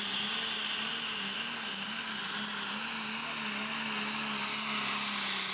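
Pro stock pulling tractor's turbocharged diesel engine at full throttle, dragging the weight sled. The engine note holds steady with slight wavers in pitch.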